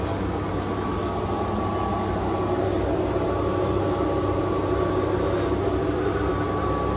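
Steady low drone of the yacht's triple Mercury Verado V12 outboard engines running at low speed, heard from inside the helm cabin.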